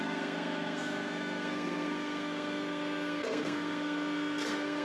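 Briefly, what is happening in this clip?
Hydraulic brick-making press running.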